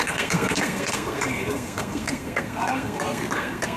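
Scattered hand clapping from a few spectators applauding a home run, thinning out over the first two seconds, with faint voices talking near the end.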